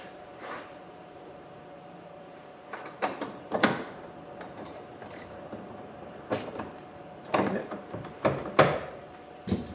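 Scattered clicks and knocks from a hand tool, a bit on an extension, working a screw at the door handle of a plastic interior door trim panel, about eight of them from about two and a half seconds in, under a faint steady hum.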